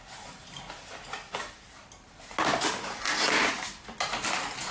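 A small cardboard gift box being opened by hand: cardboard flaps pulled apart, rubbing and scraping, with a louder burst of handling about three seconds in.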